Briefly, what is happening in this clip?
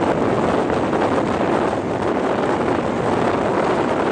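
Steady rush of wind buffeting a microphone held out of the window of an InterCity 125 High Speed Train running at speed, with the train's running noise mixed in beneath it.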